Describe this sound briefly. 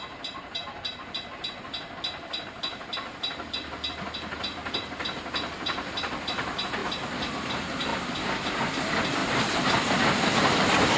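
A steam-hauled passenger train approaching and running through a station.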